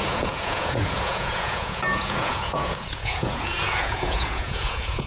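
Hot oil sizzling steadily in a metal karahi as ginger-garlic paste fries, stirred with a wooden spatula, with a few sharp clicks scattered through it.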